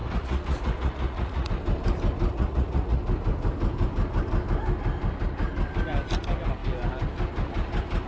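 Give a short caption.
Boat engine running steadily under way, a low sound with a fast, even pulse.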